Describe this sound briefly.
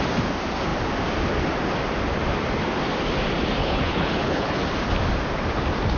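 Rushing river water.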